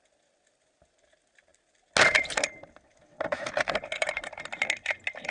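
Speargun fired underwater at a barracuda: a sudden loud crack with a brief metallic ring about two seconds in. About a second later comes a dense, irregular clatter of clicks and knocks as the speared fish struggles against the shaft.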